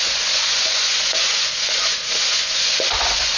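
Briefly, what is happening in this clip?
Shredded carrot, green pepper and wood ear mushroom sizzling in oil in a wok, stirred with a wooden spatula that scrapes and taps against the pan.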